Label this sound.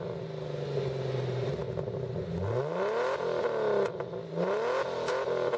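car exhaust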